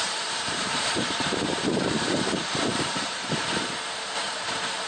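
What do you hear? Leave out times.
Excavator's diesel engine running steadily at idle under a constant hiss.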